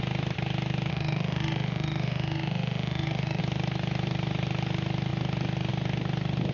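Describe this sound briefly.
Small boat engine running steadily at cruising speed, propelling a narrow boat through the water, with a constant low drone that does not change in pitch.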